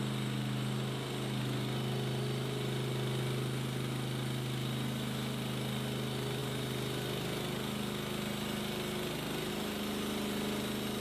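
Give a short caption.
Woodland Mills HM130 Max portable bandsaw mill running, its gasoline engine at speed as the band blade cuts lengthwise through a large old railroad tie.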